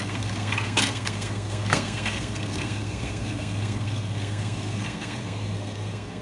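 Store background noise: a steady low hum with a few sharp clicks and light rattles, two of them about one and two seconds in.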